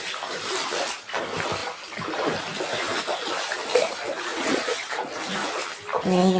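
Floodwater flowing and splashing: an uneven rushing with irregular splashes. A person's voice sounds briefly near the end.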